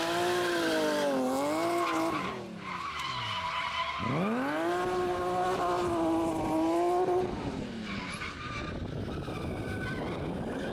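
BMW E36 drift car's engine revving hard and held high through a drift, dropping off briefly about two and a half seconds in, then climbing and holding again before fading out about seven and a half seconds in. Its tyres skid and squeal throughout.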